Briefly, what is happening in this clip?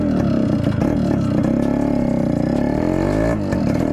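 Yamaha RX100's air-cooled two-stroke single-cylinder engine running as the bike is ridden, its note rising and falling with the throttle.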